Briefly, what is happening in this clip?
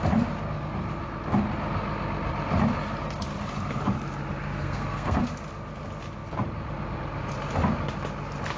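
John Deere tractor's engine running steadily under load while its brush cutter works through saplings.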